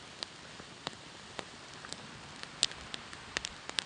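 Small campfire of dry twigs and branches crackling: a steady hiss with irregular sharp pops that come more often near the end.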